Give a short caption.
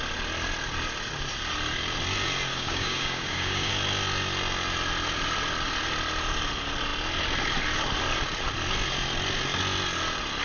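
Small dirt bike's engine running under the rider, its revs rising and falling in repeated surges, with the throttle not working well.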